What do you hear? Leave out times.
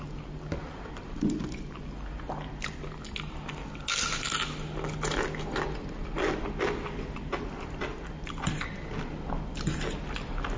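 A person eating, heard up close.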